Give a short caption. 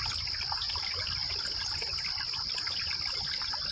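Brook water trickling steadily, with a constant high-pitched drone over it.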